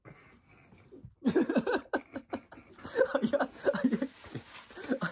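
A person laughing hard in quick repeated bursts, breaking out about a second in after a faint start.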